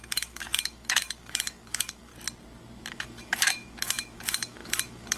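Reichert phoroptor's sphere lens power wheels clicking through their detents as the mechanism is turned steadily, one click per quarter-diopter step, about four clicks a second.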